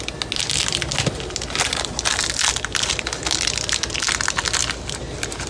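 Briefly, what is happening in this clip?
Small parts bag from a carburetor rebuild kit crinkling in the hands as it is handled and opened, an irregular run of crackles and rustles.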